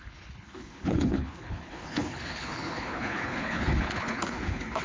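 BMW E36 bonnet being opened: a loud thump about a second in as it comes off its catch, then smaller clicks and a knock as it is lifted and handled.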